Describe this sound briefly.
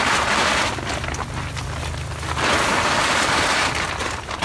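Plastic poly tarp rustling and crinkling as it is handled and swung, in several separate bursts of crinkling.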